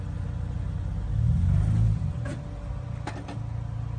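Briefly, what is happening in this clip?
Lifted Toyota FJ Cruiser's engine revving in repeated surges, pitch rising and falling as it crawls over boulders.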